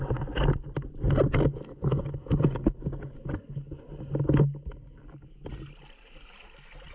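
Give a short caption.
Water sloshing and splashing around a swimming spearfisher, picked up by a GoPro HERO7 Black at and under the surface.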